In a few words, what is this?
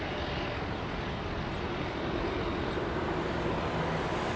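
jet engine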